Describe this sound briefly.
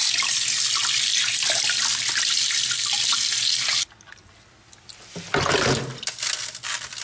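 Kitchen tap running into a sink while pork belly is washed by hand in a plastic basin.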